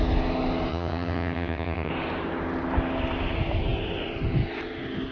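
A steady engine drone: a constant hum with a low, uneven rumble beneath it.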